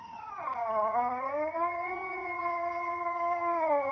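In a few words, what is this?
dog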